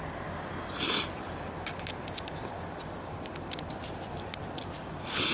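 Small plastic building bricks being handled and pressed together, giving scattered light clicks, with two short hisses, one about a second in and one near the end.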